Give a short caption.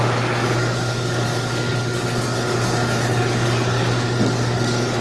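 Electric garage door opener running steadily as a sectional garage door rises.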